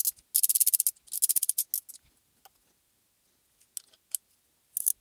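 Ratchet head of a torque wrench clicking in three quick runs, then a few single clicks near the end. The wrench is turning the screw of a valve spring compressor down to compress a valve spring.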